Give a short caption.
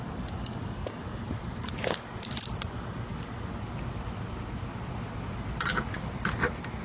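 Keys jangling in several short bursts, over a faint steady background hiss.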